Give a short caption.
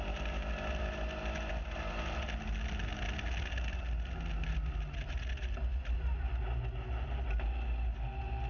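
Caterham Seven 1.6 Supersport's four-cylinder engine heard from the open cockpit while lapping at speed, its note shifting with the throttle, under heavy wind buffeting on the microphone.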